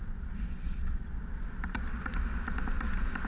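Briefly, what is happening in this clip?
Mountain bike descending a rough dirt singletrack at speed, heard from an on-board action camera: wind rumbling on the microphone, with constant rattling and clacking from the bike over the trail.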